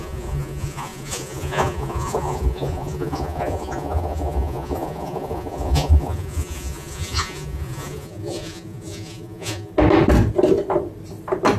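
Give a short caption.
Hands swishing softly in a basin of soapy water.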